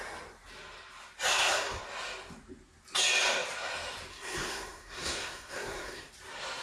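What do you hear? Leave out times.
A man breathing hard from the effort of weighted lunges.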